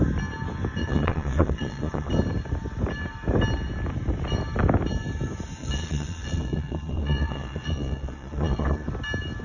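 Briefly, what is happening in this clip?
Steam locomotive approaching slowly, its exhaust chuffing in irregular beats over a low rumble, while its bell rings over and over.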